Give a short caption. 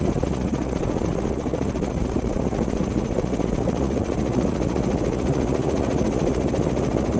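Steady helicopter noise, its rotor and engine heard as a dense, unbroken low rush with a faint high whine on top.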